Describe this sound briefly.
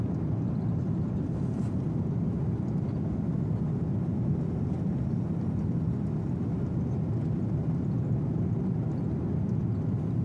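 Airliner cabin noise in flight: a steady, even low drone of the jet engines and the air rushing past the fuselage.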